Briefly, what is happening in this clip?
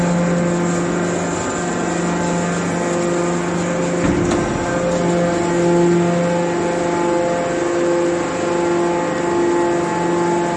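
Hydraulic scrap metal baler's power unit running, its pump and motor giving a steady pitched hum.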